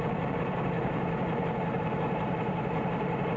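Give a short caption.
Diesel locomotive engine running steadily as the turntable slowly swings it round.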